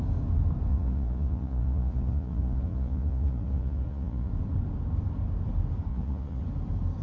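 Car engine and tyre rumble heard from inside the cabin while driving, a steady low drone with no sudden changes.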